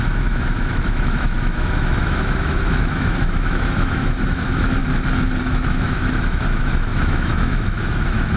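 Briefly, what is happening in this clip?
Motorcycle engine running under load over a steady rush of wind.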